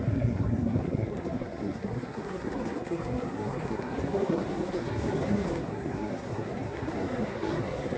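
Wind buffeting the microphone outdoors: a low, gusty rush that swells and eases, and cuts off suddenly near the end.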